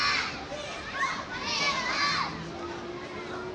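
A crowd of young schoolchildren shouting and calling out, with high voices rising over a noisy babble, the loudest calls near the start and in the middle.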